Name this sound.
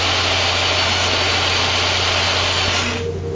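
table saw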